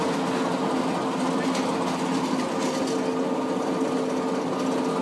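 Ropeway station machinery running: the lift's bullwheel and drive turning the haul cable, a loud, steady mechanical hum with a low whine.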